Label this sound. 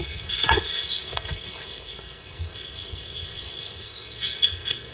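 bamboo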